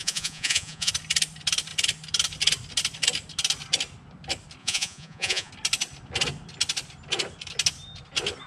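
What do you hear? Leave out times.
Ratchet strap being cranked.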